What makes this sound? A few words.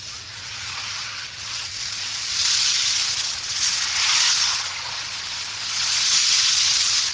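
noise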